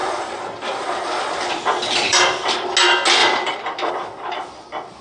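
Loaded barbell and iron weight plates on a Smith machine clanking and rattling, with a few sharp metal knocks a little past two seconds in and around three seconds in, as the bar is racked at the end of a set of squats.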